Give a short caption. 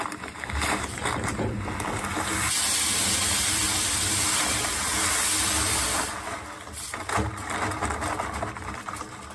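Wheat seed poured from paper bags into the seed box of a John Deere 8300 grain drill: a steady hissing rush of kernels into the hopper, in several long pours with short breaks between bags.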